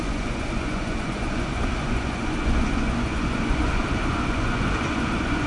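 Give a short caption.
Inside a Stadler Variobahn light-rail tram under way: the running rumble of wheels on rail and a steady high whine. It grows gradually louder as the tram runs into and through a tunnel.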